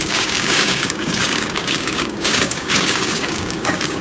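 Plastic packaging crinkling and rustling as it is handled and pulled back from a boxed antenna tuner, with irregular crackles throughout.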